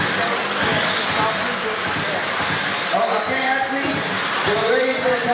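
Several electric RC sprint cars with 13.5-turn brushless motors running laps on a dirt oval, a steady whir of motors and tyres on the dirt. Indistinct voices join about halfway in.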